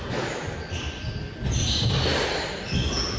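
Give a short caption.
Squash rally: the ball knocked by rackets and hitting the court walls several times.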